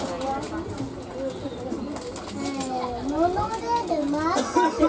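Speech: passengers talking, among them a child's high voice, with bending pitch lines strongest in the second half.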